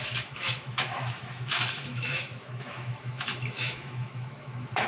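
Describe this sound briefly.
Kitchen utensils and a pan clinking and knocking while tea is being made: scattered light clinks.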